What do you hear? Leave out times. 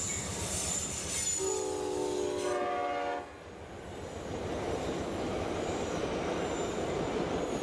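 An Amtrak P42 diesel locomotive approaches with a low rumble that slowly grows.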